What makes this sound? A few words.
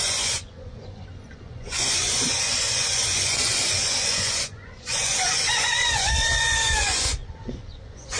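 spray can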